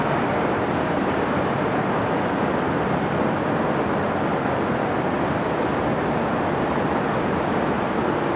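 Steady outdoor city ambience: an even rushing noise with no distinct events.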